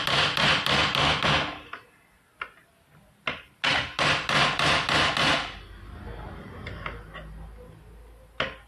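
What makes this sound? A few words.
hammer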